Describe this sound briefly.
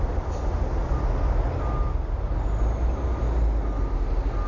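Diesel dump trucks and earthmoving machinery running with a steady low rumble.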